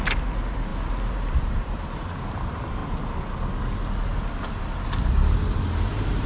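Street ambience of car traffic, a low rumble that swells twice as vehicles pass, with a sharp click near the start.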